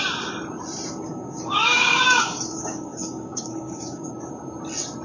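A person imitating a pet animal: two drawn-out, meow-like calls that rise and fall in pitch, one at the start and another about one and a half seconds in. A short knock comes near the end.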